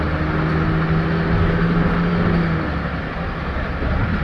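Double-decker bus engine and drivetrain running while under way, heard from inside the upper deck: a steady drone holds for nearly three seconds, then drops away and leaves the low road and engine rumble.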